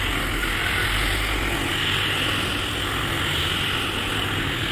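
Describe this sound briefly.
Single-disc rotary floor scrubber running steadily with a constant motor hum, its brush scrubbing through soapy foam on a wet rug.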